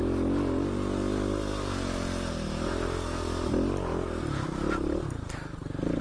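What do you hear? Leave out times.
Kawasaki KLX250S single-cylinder four-stroke engine working up a rocky climb.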